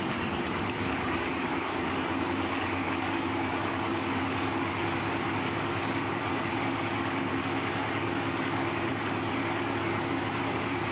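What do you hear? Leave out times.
Diesel-driven homemade band sawmill running steadily while a teak log is pushed through the blade.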